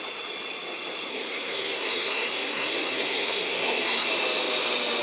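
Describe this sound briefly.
JR West 115-series 3000-subseries four-car electric train running in along the platform, getting louder as it comes close, with several steady high whining tones over the running noise.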